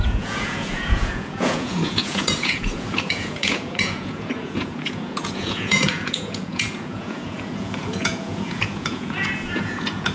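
Metal spoon and fork clinking and scraping against a ceramic plate and bowl during a meal, a string of irregular sharp clinks.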